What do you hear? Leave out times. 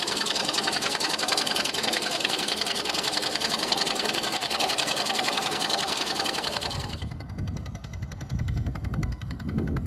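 Single-cylinder inboard engine of a wooden motorboat running steadily with a fast, even clatter.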